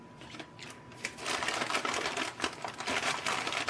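Paper bag and packaging rustling and crinkling as a hand rummages inside, a dense run of small crackles starting about a second in.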